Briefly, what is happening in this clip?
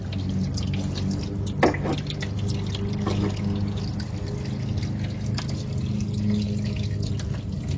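Automatic transmission fluid draining from a 2006 Mazda 3's transmission, dripping and trickling down a metal shield into a plastic drain pan.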